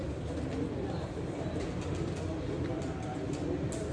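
Low cooing bird calls over a steady low background rumble, with a few sharp boot steps on stone paving in the last second.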